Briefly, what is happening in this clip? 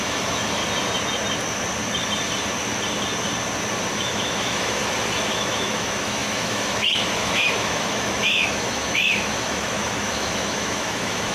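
Outdoor nature ambience: birds chirping over a steady hiss and a steady high-pitched drone.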